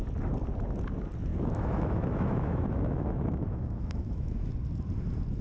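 Strong wind buffeting a helmet-mounted camera microphone on a fast bicycle descent, a loud, steady low rumble over the hiss of tyres on wet asphalt. The noise swells louder for about a second and a half around one and a half seconds in.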